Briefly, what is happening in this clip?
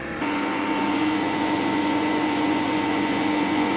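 Hilmor brushless DC refrigerant recovery machine starting with a short beep.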